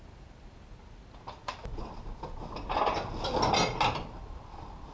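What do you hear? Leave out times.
Cardboard packing being pulled and shifted against a steel shipping crate.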